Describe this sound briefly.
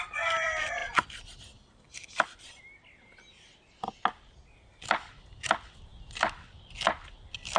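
Chef's knife slicing a red bell pepper on a wooden cutting board.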